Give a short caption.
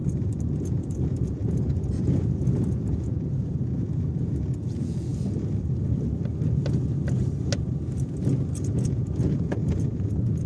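A car driving slowly over a rough, cracked concrete road, heard from inside the cabin: a steady low rumble of tyres and engine, with frequent sharp little clicks and rattles from the bumpy surface.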